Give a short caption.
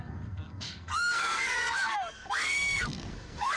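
Riders screaming on a reverse-bungee slingshot ride in flight.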